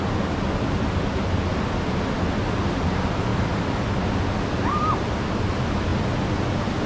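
Steady rushing of river water, an even noise with no change. About five seconds in, one short high call rises and falls briefly above it.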